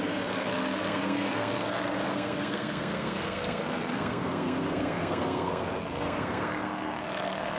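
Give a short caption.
Engines of several vintage winged open-wheel race cars running on the oval at once, their pitch rising and falling as the cars pass.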